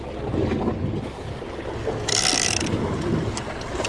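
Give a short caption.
Boat under way with a steady low rumble and wind on the microphone.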